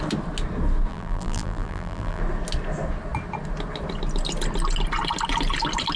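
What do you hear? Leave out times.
A few light clicks as a plastic bottle cap is handled.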